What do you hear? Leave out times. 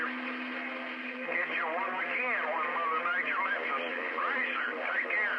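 Distant stations' voices coming in over a Stryker CB radio's speaker on long-distance skip, thin and narrow-sounding, with a steady low hum under them for stretches.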